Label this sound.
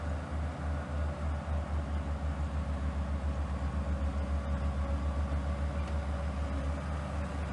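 bulldozer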